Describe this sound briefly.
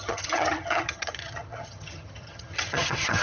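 Hard plastic casing and parts of a thermal receipt printer knocking and clattering as they are handled.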